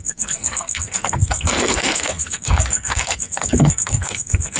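Irregular wet clicks and taps with a few dull knocks as a fishing net is hauled by hand over the gunwale of a small wooden outrigger boat. A faint, fast, evenly pulsing high tone runs underneath.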